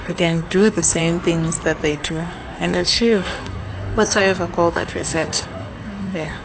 Makokoba, Bulawayo, Zimbabwe - Thembele and Juliette, two young filmmakers talk their dreams….
We made this recording in a sculptor’s studio at the far end of NGZ’s big courtyard, sitting between large metal bits of sculptures… Thembele Thlajayo and Juliette Makara are two young filmmakers trained at Ibhayisikopo Film Academy by Priscilla Sithole. Here they talk about their new perspectives on life after the training and the dreams they are pursuing now as filmmakers…
The full interview with Thembele and Juliette is archived here: